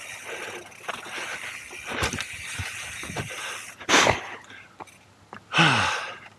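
Mountain bike descending a rough dirt singletrack: tyres rolling over dirt and pine needles, with scattered sharp knocks from rocks and roots. The rider breathes hard twice, a sharp breath about halfway through and a falling sigh about five and a half seconds in.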